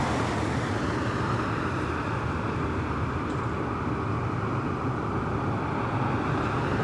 Daytime recording of the Springdale Rd Bridge. Mic facing East (away from road). I was surprised how busy it was at this time of day. I also didn't notice the humming pitch until I listened back.
Texas, United States of America, 4 November, 12:30